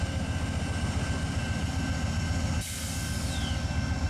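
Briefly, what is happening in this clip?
Amtrak GE Genesis diesel locomotive and passenger train moving slowly on the track during a reverse move.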